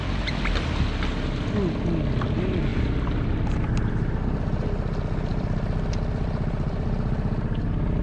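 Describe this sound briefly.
Suzuki 2.5 hp outboard motor on a kayak running at a steady pitch.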